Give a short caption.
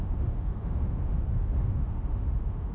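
Motorcycle cruising steadily at about 65–70 km/h: a constant low rush of wind on the bike-mounted microphone, with road and engine noise beneath it.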